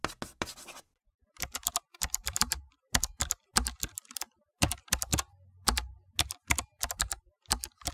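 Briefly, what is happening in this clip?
Typing on a computer keyboard: quick runs of clicking keystrokes in bursts.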